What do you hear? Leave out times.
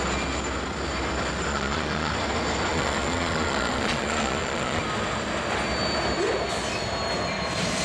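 Diesel freight locomotives rolling slowly past: a deep engine rumble under a steady high-pitched squeal of wheel flanges.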